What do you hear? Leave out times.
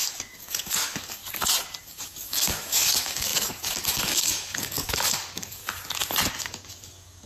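Hands squeezing and pulling thick sticky slime, making many sharp, irregular snapping and crackling pops as it stretches and tears.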